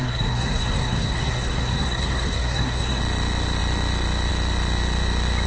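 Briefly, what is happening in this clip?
Steady hiss and low hum with a constant high-pitched whine that never changes, typical of electrical noise on a nest box camera's audio; no bird calls stand out.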